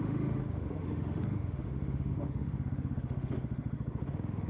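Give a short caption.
Single-cylinder engine of a Bajaj Pulsar NS200 motorcycle running steadily at low speed while riding, with a heavy low rumble throughout.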